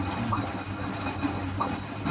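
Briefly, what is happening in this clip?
Zanussi EW800 front-loading washing machine in its wash phase: the drum tumbles a load of darks in sudsy water, with a steady motor hum, sloshing and soft clunks of the laundry.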